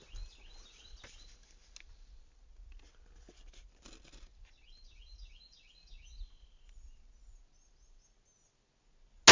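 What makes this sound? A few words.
rifle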